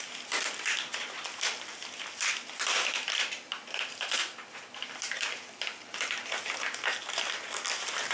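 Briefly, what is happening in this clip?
Plastic bubble-wrap packaging crinkling and crackling as it is handled and opened.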